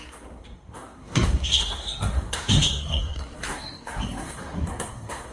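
Table tennis balls clicking off bats and tables across a hall of several tables, with short high pings, and a few louder low thumps from about one to two and a half seconds in.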